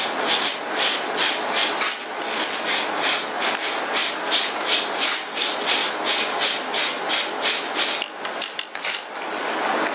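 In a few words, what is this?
scrubbing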